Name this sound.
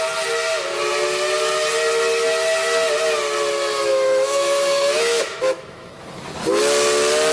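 steam whistle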